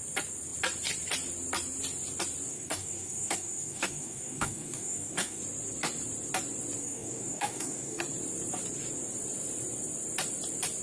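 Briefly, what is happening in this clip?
Machete blade striking into forest soil again and again, digging a hole for a wooden post.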